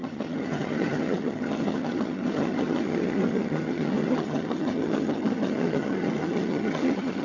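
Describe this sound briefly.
EN57 electric multiple unit running into the station close past the platform.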